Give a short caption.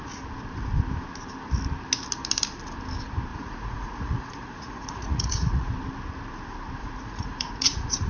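A metal blade scraping a soft slate triangle dry, with irregular scratchy strokes and small clicks as flakes of slate chip off.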